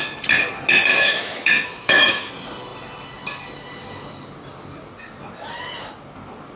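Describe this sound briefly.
Metal spoon and fork clinking and scraping against a plate as the last of the food is gathered up, in three runs of quick clinks separated by short pauses.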